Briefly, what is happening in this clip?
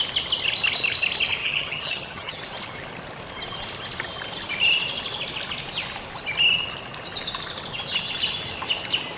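Songbirds singing and chirping, with many short calls and fast trills, over the steady rush of a waterfall.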